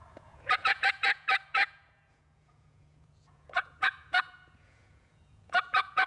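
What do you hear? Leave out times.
Wild turkey calling loudly.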